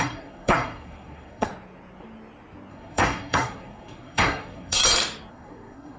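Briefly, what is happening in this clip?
Chef's knife knocking on garlic cloves against a wooden cutting board, crushing them: seven sharp knocks at uneven intervals, the last the loudest and longest.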